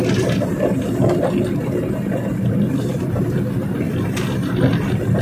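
Steady low rumble of a car's engine and tyres on the road, heard from inside the moving car's cabin, with a few faint ticks.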